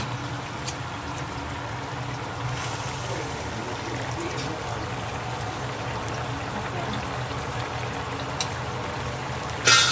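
Braising sauce simmering and bubbling around a whole chicken in a stainless steel pan, a steady watery hiss over a low hum. A loud ringing clatter comes near the end.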